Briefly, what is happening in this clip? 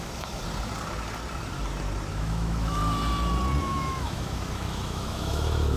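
Several cars driving past one after another at low speed.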